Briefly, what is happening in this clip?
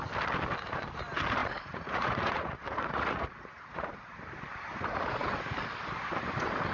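Wind buffeting the microphone of a phone filming from a moving car, over road noise, rising and falling in uneven gusts.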